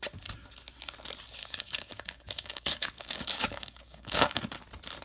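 A Topps Heritage Minor League baseball card pack being torn open by hand: the wrapper crinkles and tears in a run of crackles, loudest in one burst about three-quarters of the way through.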